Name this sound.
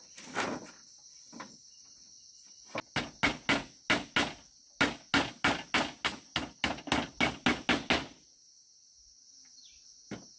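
hammering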